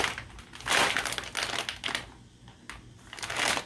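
Plastic bags crinkling in short bursts as they are handled, loudest about a second in, with a lull of about a second before the crinkling picks up again near the end.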